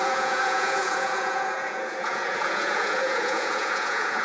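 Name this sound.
choir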